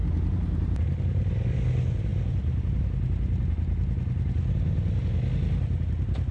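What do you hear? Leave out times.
Polaris RZR side-by-side engine running under way on a dirt trail.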